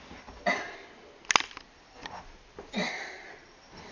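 A person's short, noisy breaths or grunts of effort, three bursts about a second apart while bending over and handling a heavy bag, with a sharp knock between the first two.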